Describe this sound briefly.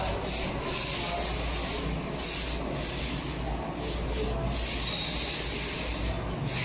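Paint roller on an extension pole being rolled back and forth over a painted surface: a steady scratchy rubbing, broken by several brief pauses.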